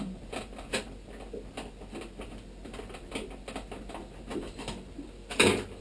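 Screwdriver backing out Phillips-head wood screws from a Vacuflush toilet's foot-pedal cover: a run of small irregular clicks and scrapes, with a louder knock about five and a half seconds in.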